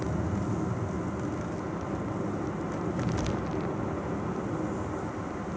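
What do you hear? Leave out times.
Steady rumbling rush of a vehicle travelling at speed, heard from on board, with a few brief clicks along the way.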